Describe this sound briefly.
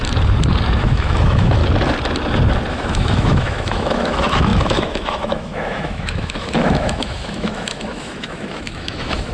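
Full-suspension mountain bike (Fezzari La Sal Peak) riding over rough, wet slickrock: tyre noise on rock with frequent rattles and knocks from the bike over ledges and stones.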